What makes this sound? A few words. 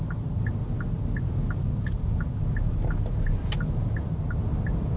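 turn signal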